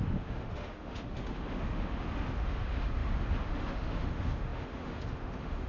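Wind buffeting the microphone: an uneven low rumble that swells and dips.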